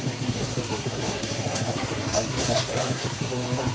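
A steady low engine hum with background voices over it, and a few light metallic clicks from a steel tyre lever being worked against a motorcycle wheel rim in the second half.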